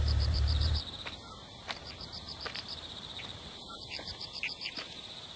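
Crickets chirping in short pulsed trills about once a second. A low hum stops abruptly about a second in, and a few faint clicks follow.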